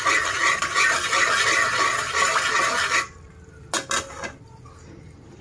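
A slotted metal spatula scrapes and stirs around an aluminium karahi holding melting ghee and cardamom pods, for about three seconds. It stops abruptly and is followed by a couple of light metallic taps about three and a half seconds in.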